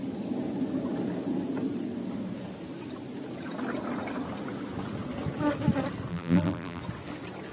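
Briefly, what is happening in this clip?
Kayak paddling on calm water: scattered paddle strokes with splashes and drips, and light knocks of paddle on hull.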